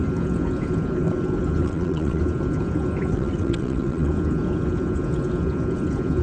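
Steady rush of water circulating through a turtle biotope's filter system, with a faint steady whine over it.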